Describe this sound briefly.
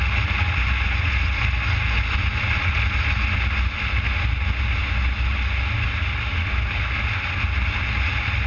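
A motorcycle ridden steadily at road speed: a constant low drone with wind rushing over the bike-mounted camera's microphone.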